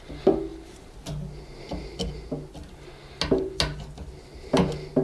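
Irregular small clicks and light knocks of a metal ear-type hose clamp and its crimping tool being worked onto a rubber fuel-tank vent hose by hand, with some rubbing between them. The clicks come about every half second, the sharpest about half a second in and near the end.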